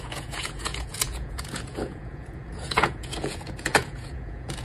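Paper banknotes rustling and crinkling as they are counted and slipped into a clear plastic binder envelope, with scattered short snaps.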